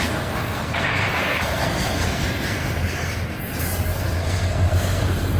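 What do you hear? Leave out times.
Loaded autorack freight cars rolling past at track speed: a steady rumble of steel wheels on rail with clattering over the joints.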